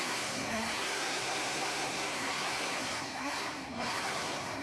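Several motorcycle engines revving over one another, their pitches rising and falling again and again as the riders blip the throttles.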